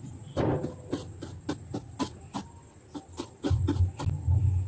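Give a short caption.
Light, irregular clicks and taps of a metal spoon stirring potassium permanganate crystals and glycerin on a steel plate.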